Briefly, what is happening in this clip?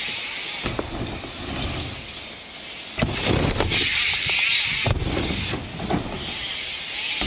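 BMX bike tyres rolling and hissing over ramps in swells, with several thuds as wheels land and hit the transitions.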